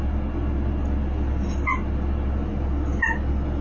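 A cat gives two brief, faint squeaks about a second and a half apart, over a low steady room hum.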